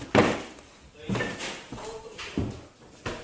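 A few sharp knocks and thuds, the loudest a little under half a second in, as someone climbs up into a ship's cabin, with brief voice sounds between them.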